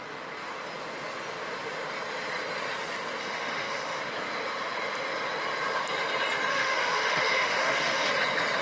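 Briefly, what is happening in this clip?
Steam locomotive hauling a train along the valley, heard from a distance as a steady rush of exhaust and running noise.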